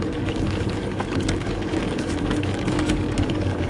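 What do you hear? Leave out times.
Car engine running, heard from inside the cabin, with a steady low hum.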